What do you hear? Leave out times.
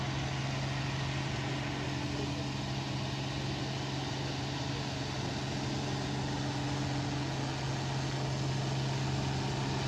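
Turbocharged IH Farmall 560 tractor engine idling steadily with a constant low hum.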